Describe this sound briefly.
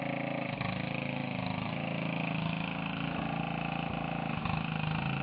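Riding lawn mower engine running steadily while the mower is driven.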